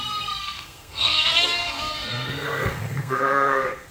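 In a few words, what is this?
sheep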